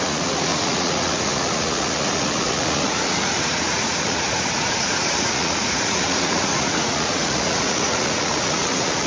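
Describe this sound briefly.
River water rushing steadily.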